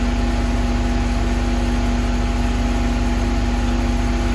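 Steady electric hum and buzz of a running appliance: a low drone with a few fixed tones above it and a fine, rapid pulsing, unchanging throughout.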